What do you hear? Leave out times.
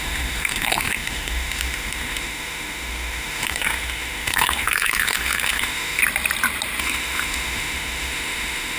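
Surf washing over a GoPro's waterproof case at the waterline: four loud bursts of splashing water.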